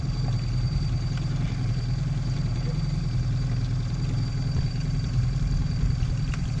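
Boat motor running steadily at trolling speed, a continuous low engine hum with a thin steady high whine over it.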